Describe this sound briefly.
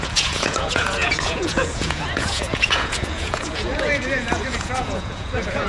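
Pickleball paddles hitting a plastic pickleball, and the ball bouncing on the hard court: repeated sharp pops at irregular intervals, with players' voices in the background.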